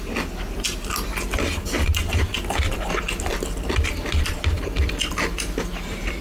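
Close-miked eating: wet chewing with many quick mouth clicks and smacks, and dull low thumps a couple of times, while fingers mix rice on a steel plate.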